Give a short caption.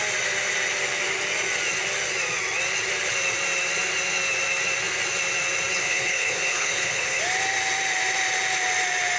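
Cordless drill boring a hole through the metal baffle cap of a motorcycle muffler.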